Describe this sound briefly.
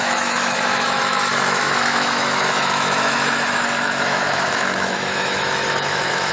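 Electric jigsaw cutting through a plywood board.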